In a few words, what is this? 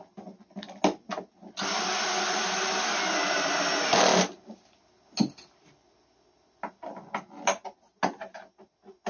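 screwdriver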